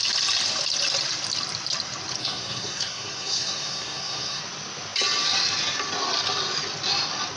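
Yogurt and gram-flour batter pouring into a metal pot of fried masala, a liquid hiss that fades away over the first few seconds. About five seconds in, a wooden spatula starts stirring the mixture with a louder sloshing sound.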